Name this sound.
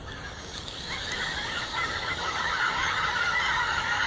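goose flock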